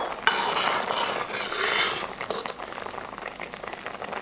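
Steel ladle stirring and scraping through simmering milk in a stainless steel kadai. The scraping is louder for about the first two seconds, then eases to a quieter stirring with faint small clicks.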